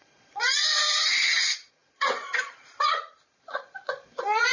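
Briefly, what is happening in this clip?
A young child's high-pitched, wordless crying: several drawn-out cries with bending pitch, separated by short pauses.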